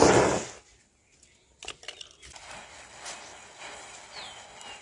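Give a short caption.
Firecrackers going off as a burning chain of matchsticks reaches them.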